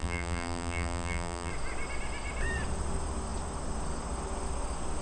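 A bird calling a run of short chirps that quicken into a rapid series about two and a half seconds in. Under it, insects keep up a steady high drone and a low rumble runs throughout.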